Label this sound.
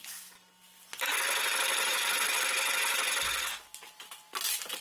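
metal filing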